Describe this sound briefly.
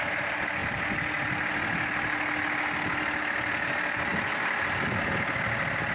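International Paystar heavy truck's diesel engine idling steadily.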